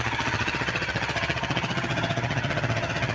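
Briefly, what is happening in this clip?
Single-cylinder diesel engine of a home-built patpat four-wheel vehicle running with a steady, loud throb.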